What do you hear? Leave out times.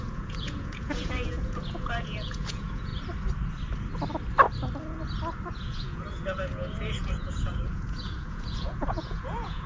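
A flock of brown hens clucking as they forage, with many short calls throughout.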